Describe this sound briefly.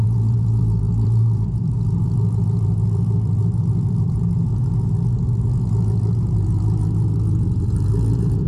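C6 Corvette V8 running through a custom full 3-inch exhaust.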